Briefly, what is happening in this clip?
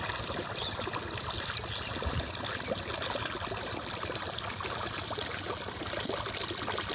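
Irrigation water running and trickling steadily through a flooded maize field.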